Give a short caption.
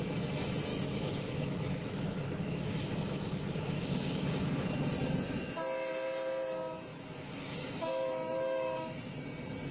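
A train running with a steady rumble.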